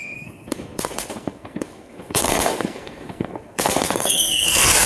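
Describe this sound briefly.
A multi-shot consumer fireworks battery firing, a string of sharp bangs one after another.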